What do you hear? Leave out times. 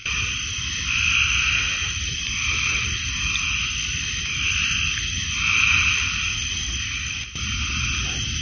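Summer-night frog chorus.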